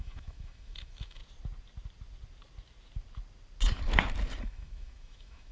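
Small clicks and knocks of a fish and tackle being handled on a kayak, over a low rumble of wind on the microphone, with a louder rushing burst of noise about four seconds in.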